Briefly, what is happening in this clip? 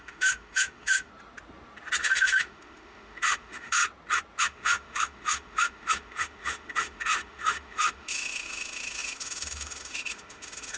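Hand file taking material off a small steel trigger spring: a steady rasping stretch.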